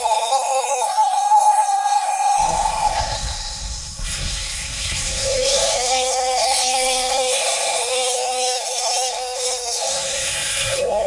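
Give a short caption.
Steam locomotive C12 66's chime whistle sounding three long blasts, each a chord of several tones that settles in pitch just after it starts.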